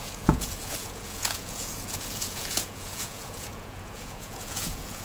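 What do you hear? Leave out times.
Clear plastic wrapping crinkling and cardboard rustling as a parcel is pulled open by hand.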